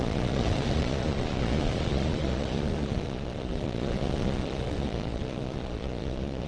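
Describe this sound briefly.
Heavy wind rush on a hood-mounted microphone on a Porsche Cayman S driven hard through an autocross course, with the engine's note faintly rising and falling underneath as the car speeds up and slows for the cones.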